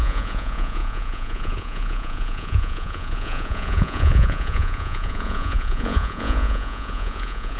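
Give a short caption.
Dirt bike engine running at low, uneven revs on rough singletrack, the pitch rising and falling as the throttle is worked, with knocks and rattles from the bike over rocks. Heavy wind rumble on the microphone.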